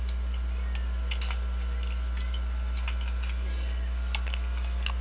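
Light, irregular clicks of a computer keyboard and mouse, about two a second, over a steady low hum.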